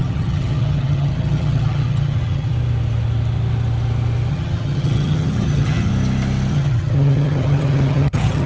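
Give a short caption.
Off-road riding mower's engine running hard and steady.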